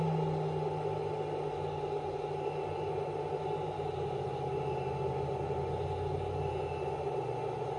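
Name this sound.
power inverter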